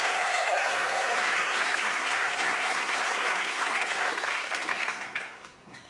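Audience and band applauding, a dense steady clapping that fades away over the last second or so.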